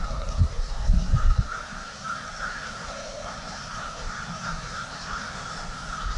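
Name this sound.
wind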